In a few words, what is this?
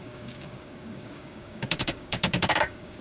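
power driver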